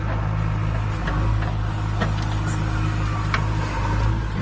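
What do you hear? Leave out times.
JCB 3DX backhoe loader's diesel engine running steadily while the backhoe arm digs and swings.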